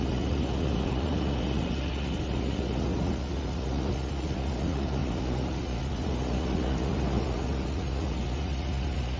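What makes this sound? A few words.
rumble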